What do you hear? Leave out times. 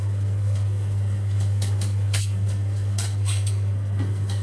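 Metal tongs and a wire mesh strainer clinking against a wok and a steel pot as deep-fried pork pieces are lifted out of the oil: several sharp, separate clinks over a steady low hum.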